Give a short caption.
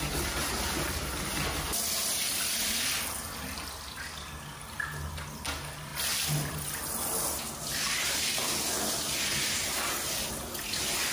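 Handheld shower head spraying water onto a tiled bathroom floor and fixtures, rinsing them down.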